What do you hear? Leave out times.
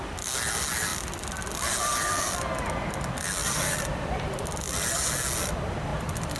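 Spinning reel being cranked to wind in a fishing line, its gears turning in spells with short pauses between.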